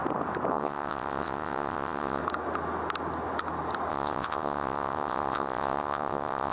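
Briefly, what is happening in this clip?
Rigid inflatable boat under way: a steady engine drone mixed with rushing water and wind on the microphone, with scattered sharp ticks.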